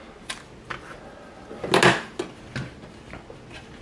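Light clicks and knocks from the opened Sartorius analytical balance's case and circuit-board assembly being handled and shifted by hand, with one louder knock about two seconds in.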